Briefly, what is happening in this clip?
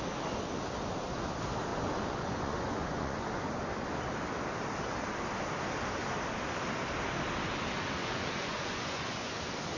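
Surf breaking and washing onto a sandy beach, mixed with wind on the microphone, as a steady rushing noise.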